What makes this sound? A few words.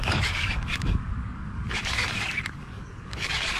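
fish splashing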